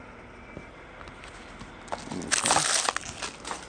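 Plastic packaging being crinkled and torn open, a loud crackle of about a second starting some two seconds in, followed by a few smaller rustles.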